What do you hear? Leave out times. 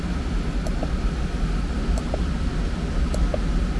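Trane TAM9 air handler's variable-speed blower running steadily, a loud, even rush of air that is heaviest in the low end, moving about 1,500 CFM against high static pressure. Several small clicks of its control-panel keypad buttons being pressed sit on top of it.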